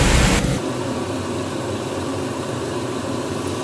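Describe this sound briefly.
Battered chicken wings sizzling as they deep-fry in hot oil in a frying pan.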